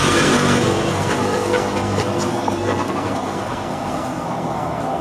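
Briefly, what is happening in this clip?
A motor vehicle driving past.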